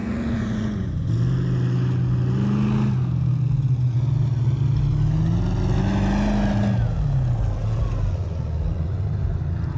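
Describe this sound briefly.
Mud truck's engine revving up and down again and again as it bogs through mud, over a rushing noise of churning tyres and mud.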